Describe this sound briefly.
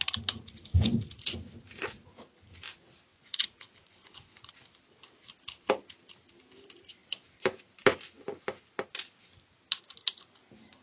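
Irregular clicks, taps and scrapes of a precision screwdriver working the small screws out of a Braun Series 5 electric shaver's plastic housing, with the shaver and its plastic parts being handled.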